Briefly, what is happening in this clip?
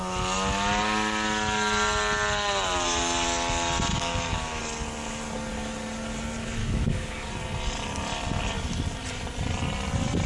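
Radio-control aerobatic plane's DLE 30cc single-cylinder two-stroke petrol engine and propeller in flight.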